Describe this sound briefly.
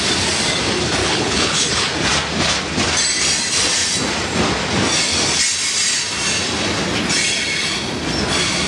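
Freight train cars rolling past close by: a steady rumble of steel wheels on the rails with clicking over the rail joints.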